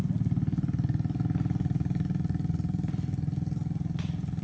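A small engine running steadily with a fast, even putter, fading slightly toward the end, with a faint click about four seconds in.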